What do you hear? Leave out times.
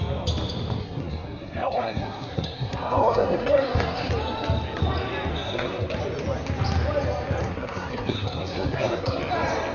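Basketball game play on a hardwood gym floor: a ball bouncing repeatedly on the court and sneakers squeaking briefly, with players' and onlookers' voices, all echoing in a large gymnasium.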